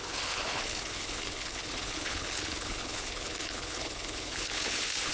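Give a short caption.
Outdoor ambience of feed sacks being handled and emptied onto snow: scattered rustles and crunches over a steady low rumble.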